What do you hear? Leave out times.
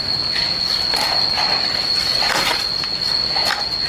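Insects droning outdoors: one steady high-pitched whine that never breaks. Scattered short clicks and knocks from handling or work sound over it.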